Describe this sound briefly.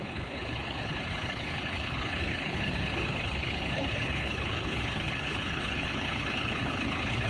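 Side-loading recycling truck's diesel engine running slowly and idling, with a steady high whine over the low rumble.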